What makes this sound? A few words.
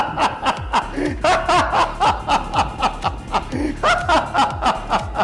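laughter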